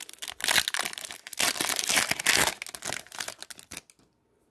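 Foil wrapper of an Upper Deck hockey card pack crinkling in the hands as the pack is torn open and the cards are pulled out. The crackling stops about four seconds in.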